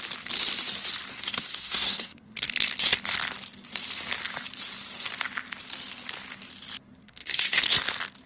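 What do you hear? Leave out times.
Dried soap crunching and crumbling as it is crushed.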